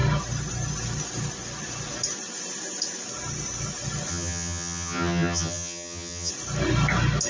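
Airbrush spraying onto a plastic model car body: a steady airy hiss that stops briefly twice as the trigger is let off.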